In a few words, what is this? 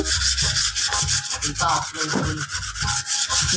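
rubbing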